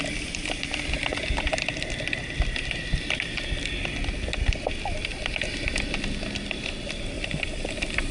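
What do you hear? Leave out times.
Underwater sound picked up by a submerged camera: a steady hiss with frequent, irregular sharp clicks and crackles.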